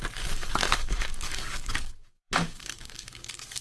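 Plastic shrink-wrap being torn and crinkled off a trading-card hobby box, dense crackling for about two seconds. A brief drop to silence follows, then softer crinkling as a foil card pack is handled.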